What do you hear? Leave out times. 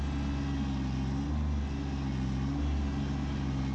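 Kubota B2601 compact tractor's three-cylinder diesel engine running under load while its front-loader stump bucket digs into a stump.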